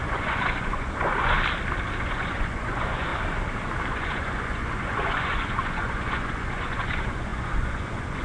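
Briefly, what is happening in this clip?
Creek water splashing and sloshing around the legs of someone wading through it, in an uneven run of small splashes.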